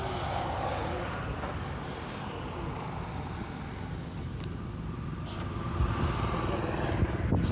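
Wind buffeting a phone's microphone as a steady low rumble, with loud crackling rustles near the end as leafy branches are handled right against the phone.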